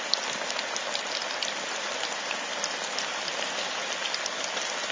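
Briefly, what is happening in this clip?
Drumstick-leaf pakoda batter deep-frying in hot oil in a wide aluminium kadai: a dense sizzle with fine crackling.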